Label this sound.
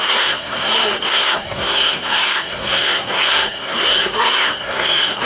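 crosscut saw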